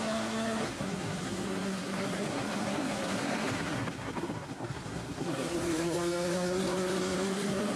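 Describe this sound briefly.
Sports 2000 race car's four-cylinder engine at full throttle, heard from the open cockpit. It is held at high revs.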